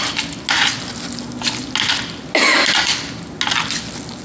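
A single cough about two and a half seconds in, set off by the fumes of the hot chili sauce. Around it are light clicks and wet squishing from chopsticks mixing saucy noodles on a metal platter.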